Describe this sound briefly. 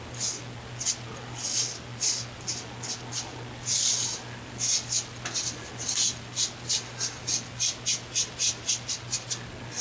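Razor strokes: a 3D-printed injector razor with a Schick blade scraping stubble from lathered skin.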